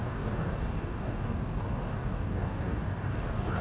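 RC car driving fast over loose gravel, its motor and tyres making a steady noise, with a sharp knock just before the end as it hits the ground.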